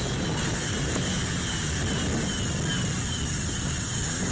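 Many motorcycle engines running and revving together in a loud, continuous din, with a faint high falling chirp repeating about twice a second.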